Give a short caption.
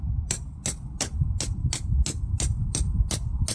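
Tent stakes being tapped into stony ground.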